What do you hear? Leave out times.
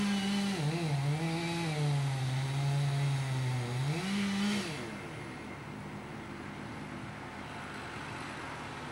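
Chainsaw cutting into a tree trunk, its engine speeding up and slowing again and again as it works the cut.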